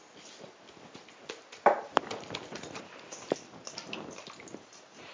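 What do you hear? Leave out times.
Hands working a whole raw duck and dipping into a bowl of butter-and-citrus marinade: soft wet squishes with scattered light clicks and knocks on the board and steel bowl.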